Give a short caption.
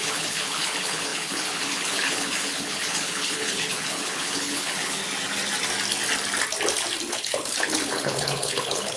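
A few sharp knocks and clicks.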